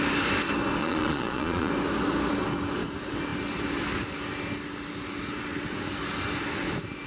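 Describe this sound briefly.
Boeing 767 freighter's jet engines running at idle as the aircraft is pushed back by a tug: a steady whine over a broad rushing noise.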